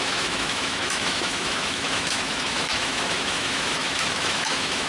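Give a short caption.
Rain falling on a garden pond: a steady patter with scattered drop clicks.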